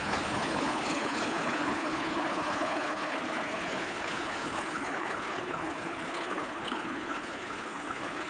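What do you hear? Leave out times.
Tram, a double-ended rail-grinding service car, passing with its traction motors giving a slowly rising whine as it pulls away over city traffic noise.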